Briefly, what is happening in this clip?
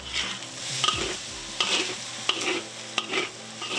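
Fried rice sizzling in a hot steel wok on a gas stove.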